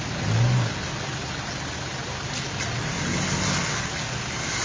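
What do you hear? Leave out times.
Off-road 4x4 engine revving in repeated surges that rise and fall, working under load in deep mud and water during a rope recovery.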